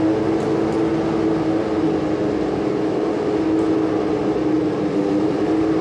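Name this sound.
race car engine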